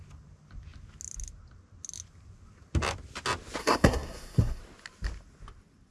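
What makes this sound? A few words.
fishing reel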